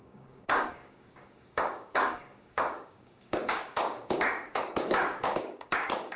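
A small group of people clapping hands in a slow clap: single claps about a second apart at first, quickening from about halfway into faster, overlapping applause from several pairs of hands.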